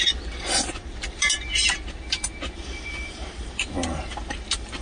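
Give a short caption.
Metal spoon clinking and scraping against a glass food container while the last of the fried rice is scooped out: many sharp clinks, some with a short ringing tone, bunched in the first two-thirds, over a low steady hum.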